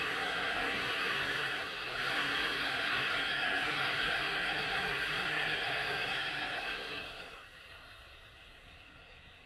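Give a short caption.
Novarossi .57 nitro engine of an RC helicopter running up on the ground with the rotor spinning.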